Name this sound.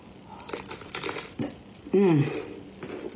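packaging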